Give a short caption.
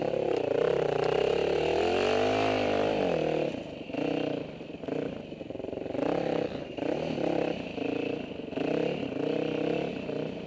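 Dirt bike engine being ridden hard, its pitch rising and falling again and again as the throttle is opened and shut, with rattling and knocks from the bike over rough, rocky ground.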